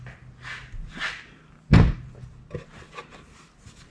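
A wooden box being handled on a workbench: faint scrapes and rustles, with one sharp knock about two seconds in.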